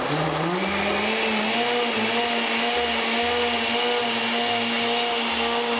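Countertop blender switched on, its motor spinning up with a rising pitch over the first second and a half, then running steadily as it blends a watery tomato, yuca and mint mixture.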